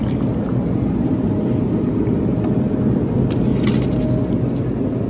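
Steady low rumble of a store's refrigerated display case running, with a couple of light knocks from plastic juice jugs being taken off the shelf about three and a half seconds in.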